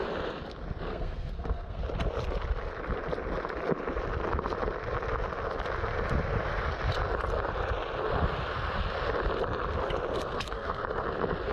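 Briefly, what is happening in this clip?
Wind buffeting the microphone over the rolling, crunching and scraping of a Onewheel Pint's tyre on a dirt trail, with scattered small crackles and clicks.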